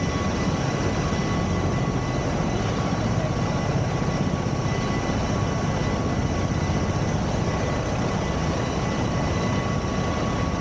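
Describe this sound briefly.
Turbine aircraft engines running: a steady, constant roar with a high, unchanging whine laid over it.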